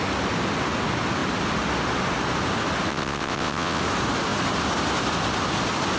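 Glacier-fed snowmelt river in full flow, rushing water heard as a steady, even noise with no breaks.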